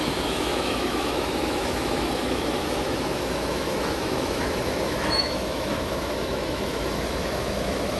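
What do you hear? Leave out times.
Workshop piston air compressor running steadily, with compressed air hissing from the hose-fed spray gun.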